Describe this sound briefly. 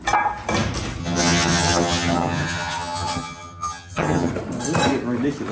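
Steel chain rattling and clinking against metal hooks as it is handled and unhooked, with several sharp metal knocks.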